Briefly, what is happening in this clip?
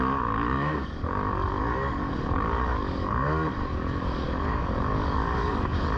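2011 Kawasaki KX450 dirt bike's single-cylinder four-stroke engine running hard under race riding, its revs rising and falling again and again through the throttle and gear changes, with scattered sharp knocks.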